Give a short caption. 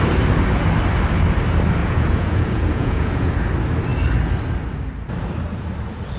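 Steady rumble of passing road traffic, swelling now and then as vehicles go by.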